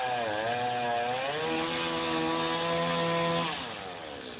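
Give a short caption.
Chainsaw trimming branches on a cottonwood tree. It starts suddenly, its pitch dips and recovers, holds steady at high revs.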